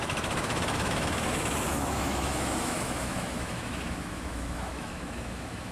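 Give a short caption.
Street traffic in which a vintage Carris tram runs on its rails and small tuk-tuk motors pass.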